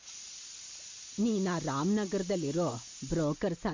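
Food sizzling in a pan on a kitchen stove: a steady hiss that starts suddenly just after the start and stops shortly before the end.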